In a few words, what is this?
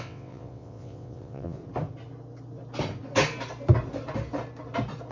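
jar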